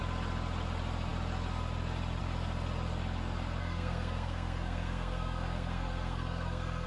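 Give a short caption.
Wooden pallets knocking and clattering as they are slid and stacked by hand, about eight separate knocks.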